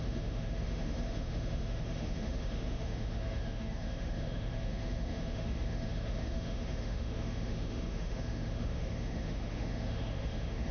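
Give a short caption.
Helicopter turbine engine and rotor running steadily, heard from on board: a constant high whine over a low drone.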